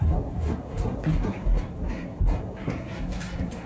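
Footfalls of a person running forward and back on a floor: uneven thuds about three a second, with light scuffs.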